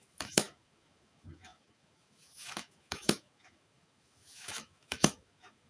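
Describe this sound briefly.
Magic: The Gathering cards being slid one at a time off a hand-held stack.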